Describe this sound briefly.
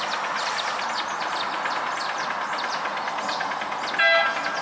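5-inch gauge live steam locomotive running toward the listener, with a steady hiss and faint rapid ticking.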